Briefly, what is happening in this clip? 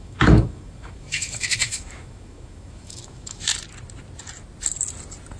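Scattered light clicks and taps of small plastic pots and decorations handled over a glass bowl.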